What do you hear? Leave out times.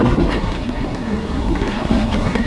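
A mountain bike being ridden down a dirt trail: a steady rumble of tyres and wind on the microphone, broken by frequent rattles and clacks from the bike over bumps.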